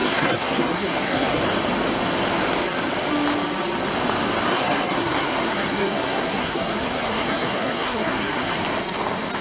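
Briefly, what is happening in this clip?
Steady rumble of a Hyundai i20 driving along a street, heard from inside the car: tyre, engine and wind noise.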